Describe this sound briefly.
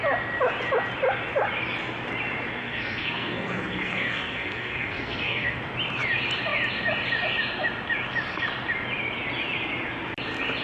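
Wild turkeys calling, including gobbling from a strutting tom, among many short, high chirping calls.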